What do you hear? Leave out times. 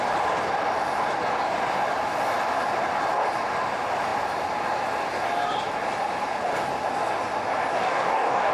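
Toyo Rapid Railway 2000 series electric train running at speed, heard from inside its lead car: a steady running noise of wheels on rail with a few faint steady tones.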